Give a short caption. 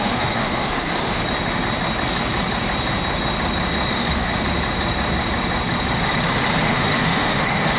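Stadler Regio-Shuttle diesel railcar's MAN underfloor diesel engine running steadily while it stands at the platform.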